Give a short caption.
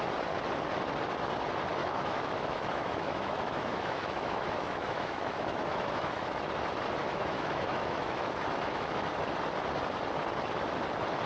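Steady rain pattering on the fabric of a roof-top tent, heard from inside.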